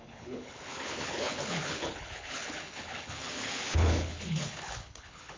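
Scraping and rustling as white packing strips are pulled away from the base of a refrigerator, with a single loud thump about three and a half seconds in.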